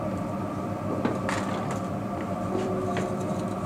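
Hands handling and pulling a section of hair, giving a few soft rustles and clicks, the loudest about one and a half seconds in, over a steady background hum.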